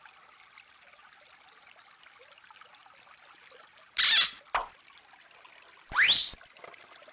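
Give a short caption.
Shallow stream water trickling over stones, steady and low.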